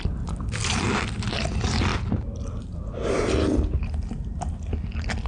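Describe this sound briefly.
A person biting and chewing crunchy food, with a few louder crunches.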